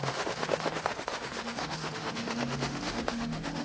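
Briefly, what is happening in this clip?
Close-miked shaving brush working lather onto a stubbled face: fast, dense, bristly scratching strokes.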